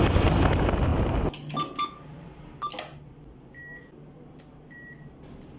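Motorcycle riding along the road, with engine and wind noise on the microphone, stopping abruptly about one and a half seconds in. Then an ATM beeps four times: two lower beeps followed by two higher ones.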